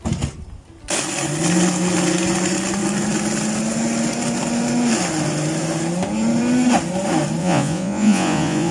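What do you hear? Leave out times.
Café drink blender running as it blends a frappé. Its motor pitch sags and climbs back again and again as the load on the blades changes.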